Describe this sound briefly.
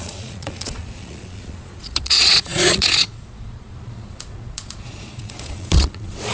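Hands handling a clear plastic hard-shell laptop case: scattered sharp clicks and taps of the plastic, with stretches of rubbing and scraping as fingers wipe across the shell.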